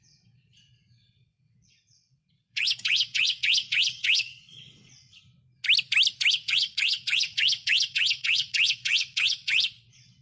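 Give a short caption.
Bar-winged prinia (ciblek) singing.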